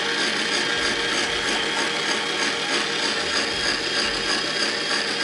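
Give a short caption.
Kraft KF-MG2703MGL electric meat grinder running steadily under load, its motor and gears grinding meat into mince through the plate. It is a noisy machine.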